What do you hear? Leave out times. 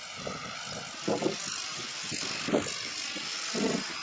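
Aircraft engines running in flight as a loud, steady drone with a wavering throb.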